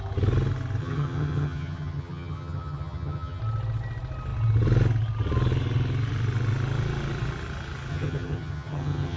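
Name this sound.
ATV engine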